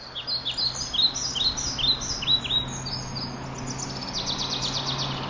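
Birds chirping: a run of quick chirps that rise and fall, then a fast trill of short notes, over a steady low hum. The sound fades in at the start.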